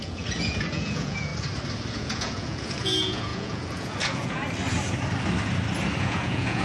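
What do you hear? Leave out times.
Street ambience.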